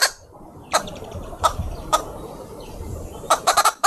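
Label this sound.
wood hoopoe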